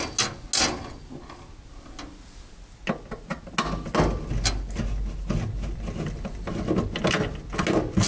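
Screws being taken out of the sheet-metal housing of a furnace combustion air blower (inducer) motor: scattered sharp metallic clicks and rattles of the screws and housing being handled, a quick run of them at the start and more from about three seconds in.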